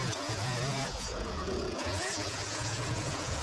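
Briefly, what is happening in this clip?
Petrol string trimmer running.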